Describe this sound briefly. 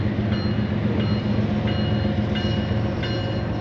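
Diesel freight train approaching and passing: a steady locomotive engine rumble.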